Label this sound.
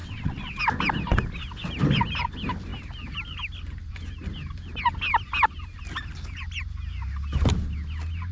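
chickens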